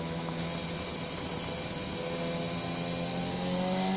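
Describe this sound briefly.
A 2014 BMW S1000RR's stock inline-four engine heard onboard at riding speed.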